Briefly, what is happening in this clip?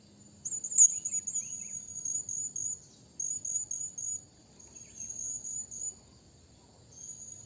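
Blue-crowned hanging parrot (serindit) giving bouts of rapid, very high-pitched chirps, several bursts separated by short pauses: its call to rival birds.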